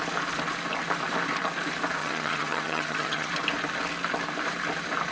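Chicken wings deep-frying in a pot of oil: a steady bubbling sizzle with scattered faint crackles.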